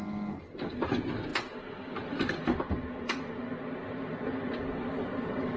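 Single-serve pod coffee maker: a steady hum cuts off about a second in, then a run of sharp plastic clicks and clunks as the lid is shut and the brew button pressed, and a lower steady hum starts up again as the machine begins to brew.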